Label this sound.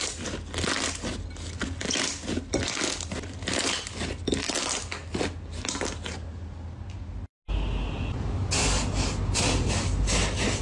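slime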